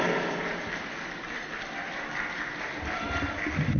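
Light applause from a dinner audience. The end of the last sung phrase dies away over the first second.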